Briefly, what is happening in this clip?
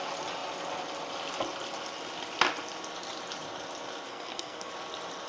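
Boiled taro root slices sizzling and bubbling steadily as they deep-fry in hot oil in a pan. A few sharp knocks sound over the sizzle.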